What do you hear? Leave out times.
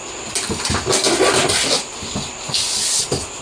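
Packing tape being peeled and cardboard flaps and bubble wrap rustling as a large carton is worked open by hand, in irregular scrapes and crackles.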